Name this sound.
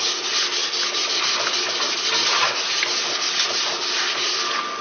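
scrubbing sponge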